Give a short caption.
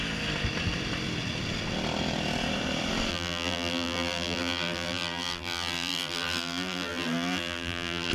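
Dirt bike engine revving up and down over and over as the rider accelerates, shifts and rolls off through the corners, over a steady rush of wind noise.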